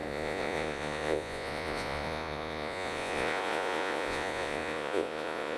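Simson moped's small two-stroke engine running on the move, with wind and road noise over the microphone; the low wind rumble thins out about halfway through.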